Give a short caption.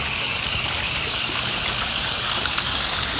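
A small rock waterfall splashing into a backyard koi pond.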